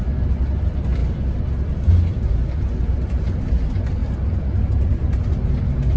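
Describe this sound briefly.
Scania double-decker coach's diesel engine and road noise heard inside the upper deck: a steady low drone.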